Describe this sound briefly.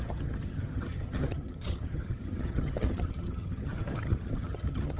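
Mountain bike riding fast down a rough dirt trail: continuous wind buffeting on the microphone and tyre rumble, with frequent rattles and knocks as the bike jolts over rocks and steps.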